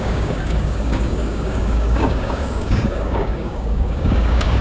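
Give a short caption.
Twin Mercury V10 350 Verado outboards running at low speed in gear, with a steady low hum and prop wash churning the water as the boat maneuvers off the dock.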